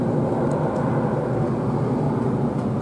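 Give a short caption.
Boeing 747-400 on approach passing low overhead: steady jet-engine noise with a faint steady whine.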